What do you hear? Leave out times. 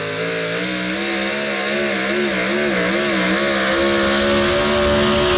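Modified 4x4 pulling truck's engine at full throttle, hauling a weight-transfer sled.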